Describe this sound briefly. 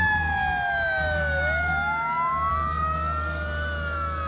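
Sirens of a 1968 Seagrave FWD fire truck.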